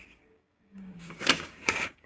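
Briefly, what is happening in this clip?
Cardboard shipping box being opened by hand.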